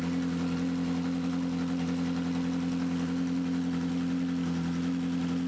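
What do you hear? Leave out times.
Ferrari 458 Challenge's 4.5-litre V8 idling steadily through its racing exhaust, a low, even drone with no revs.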